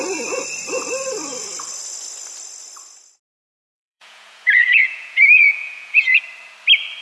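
An owl hooting in low repeated calls over a steady high whine, fading out about two and a half seconds in. After a brief silence, a small bird gives about six short, high chirps.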